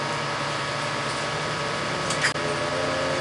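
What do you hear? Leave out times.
Scrubbing and handling of a small model jet, with a few sharp clicks over a steady machine hum.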